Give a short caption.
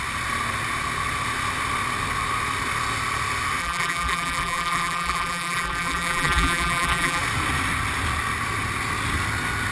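ATV engine running steadily under way along a flooded mud track, with tyres churning and splashing through water.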